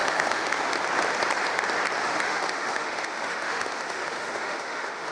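Audience applauding at the end of a lecture, the clapping slowly dying down.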